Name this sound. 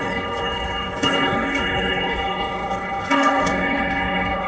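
wall clock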